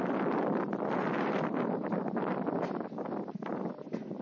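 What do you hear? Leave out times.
Wind buffeting an outdoor camera microphone.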